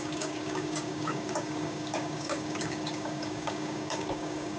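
Chicken broth pouring from a carton, splashing and dripping, with a few sharper clicks and a steady low hum underneath.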